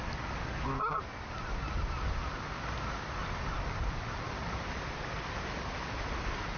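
A Canada goose gives one loud honk about a second in, over a low rumble of wind on the microphone.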